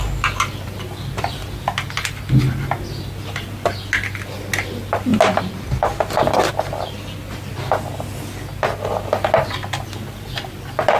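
Irregular light clicks and clatter of cables, plugs and the small plastic mini PC being handled, over a steady low hum.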